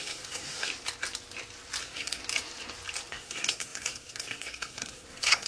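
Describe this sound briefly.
Crackly rustling and small clicks of gloved hands working glue around a glassine-wrapped rocket-motor propellant grain, spinning it in the hand.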